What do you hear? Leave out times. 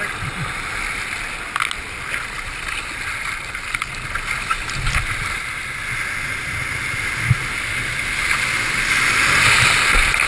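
Sea surf washing and splashing around a kayak's hull, with paddle splashes.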